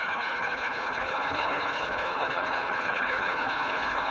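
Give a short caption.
Small electric drive motor and gears of a radio-controlled toy Linde forklift truck whining as it drives.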